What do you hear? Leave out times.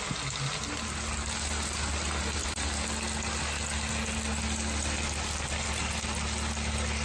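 A5 Wagyu ribeye steak sizzling on a hot steel flat-top griddle, its fat frying with a steady hiss.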